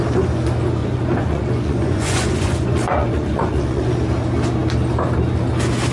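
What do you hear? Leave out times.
A large glass jar being handled on a stone countertop.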